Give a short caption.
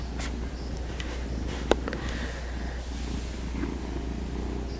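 Kitten purring steadily, with a few sharp clicks scattered through.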